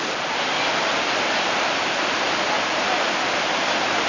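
Rushing river water heard as a steady, even hiss.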